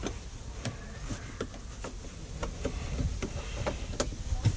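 Rubber shifter boot being pushed by hand into the groove of a Polaris RZR's plastic center console: scattered small clicks and scuffs of rubber and plastic over a steady low rumble.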